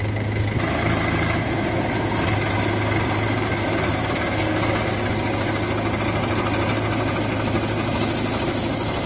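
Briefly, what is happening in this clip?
Diesel engines of a JCB 3DX backhoe loader and farm tractors running steadily with a low, even hum, with a few faint clanks.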